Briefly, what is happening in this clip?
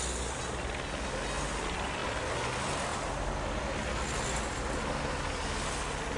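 A convoy of cars passing close by one after another, a continuous rush of engine and tyre noise that swells several times as individual cars go past.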